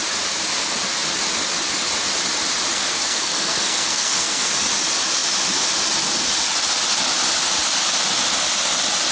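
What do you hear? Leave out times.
Waterfall.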